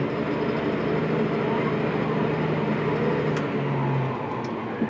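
Case IH CVT tractor's diesel engine, heard from inside the cab, revving up as the tractor takes off with the minimum and maximum hand throttles fully split. It rises in pitch about a second in and holds there, then eases back down after about four seconds. With the throttles split, the CVT lets the engine take on load and rev higher.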